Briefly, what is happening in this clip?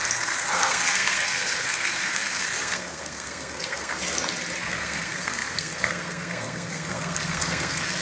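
Masala-coated sardines shallow-frying in oil on a flat tawa, sizzling steadily.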